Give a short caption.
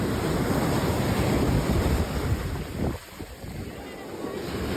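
Ocean surf breaking and foamy wash rushing up the sand, with wind noise on the phone's microphone.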